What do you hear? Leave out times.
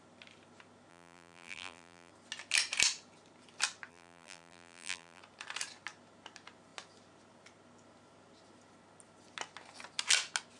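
Sharp mechanical clicks and clacks, in irregular clusters, from a Walther P99 P.A.K. 9 mm blank-firing pistol being handled and worked by hand.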